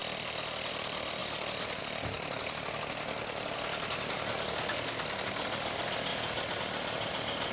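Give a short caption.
Heavy diesel construction machinery running steadily, with excavator and truck engines blending into one dense, even noise.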